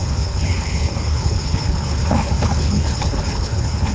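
Steady high-pitched insect drone, over a low rumble. A short falling chirp comes about half a second in, and a single sharp click a little past halfway.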